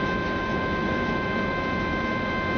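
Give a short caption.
Steady mechanical drone of the docked cruise ferry Silja Symphony's machinery and ventilation, with several constant high whining tones over a deep rumble, unchanging throughout.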